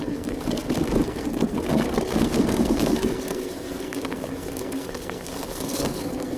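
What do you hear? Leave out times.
iScooter iX5 off-road electric scooter riding over a rough, muddy gravel track. The tyres crunch and the scooter rattles over stones in irregular knocks, over a steady motor whine whose pitch shifts with speed.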